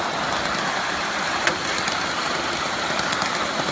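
Ride-on cars of a miniature railway rolling along the track at a steady pace: an even rumble and rattle of wheels on rail, with two sharp clicks, one just after the start and a louder one a little under two seconds in.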